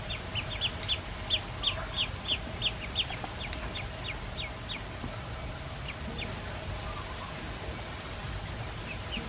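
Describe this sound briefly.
Newly hatched ducklings peeping: many short, high peeps in quick runs with brief pauses between, over a steady low hum.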